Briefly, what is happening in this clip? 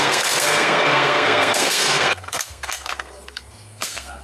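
Airsoft replica rifles fired one after another: a long run of sharp single shots and clicks, irregularly spaced and sometimes in quick clusters of two or three.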